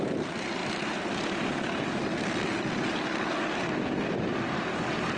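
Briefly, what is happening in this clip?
Several racing karts' engines running together as the karts lap the circuit, their pitch rising and falling as they accelerate and slow through the corners.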